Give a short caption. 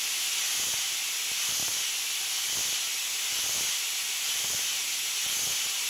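Vertical machining center shaping a tapered keyway.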